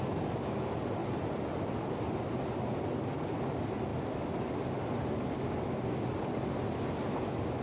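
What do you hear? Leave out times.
Fast-flowing river rushing over rocks, a steady, even wash of water noise.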